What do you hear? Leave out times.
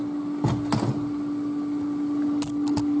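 A steady electrical hum from a kitchen appliance or fan.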